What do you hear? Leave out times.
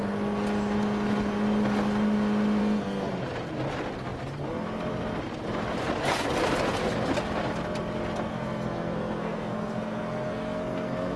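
Volvo 240 rally car's engine heard from inside the cabin, running hard at high revs on a gravel road.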